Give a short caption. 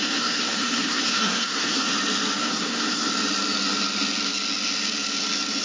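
Bandsaw running and cutting through a wooden hammer handle blank: a steady hiss of the blade in the wood over the hum of the machine.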